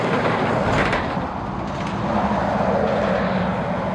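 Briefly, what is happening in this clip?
Jet airliner passing close on its landing approach.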